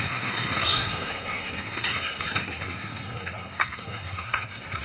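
A motor vehicle engine running steadily close by, a low rumble under voices, with a few sharp clicks about one and a half and three and a half seconds in.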